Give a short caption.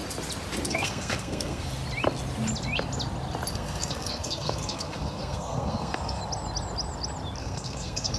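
Small birds chirping.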